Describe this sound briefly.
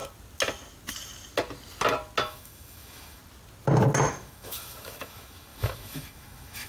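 Pressed-steel toy truck parts being handled and fitted together, with intermittent metal clicks, clinks and knocks.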